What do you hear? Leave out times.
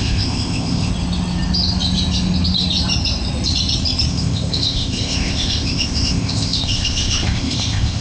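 Birds chirping and insects trilling, over a low steady rumble.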